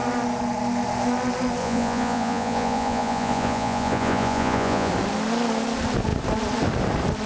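DJI F450 quadcopter's motors and propellers whining steadily in flight. About five seconds in, the pitch dips and climbs, and the sound turns rough and noisy as the quad pulls out of a dive just above the ground on full throttle. A sharp click comes just before the end.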